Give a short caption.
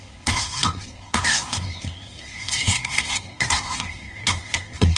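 Hand potato masher mashing boiled potatoes in a stainless steel pot.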